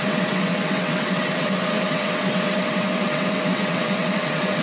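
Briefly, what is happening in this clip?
Ninja Foodi XL Grill running as an air fryer, its fan making a steady whir with a constant humming tone.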